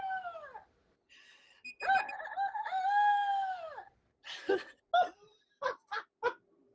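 A woman imitating a rooster's crow with her voice: a drawn-out call that falls away at its end, then a second long crow of about two seconds, followed by four short calls.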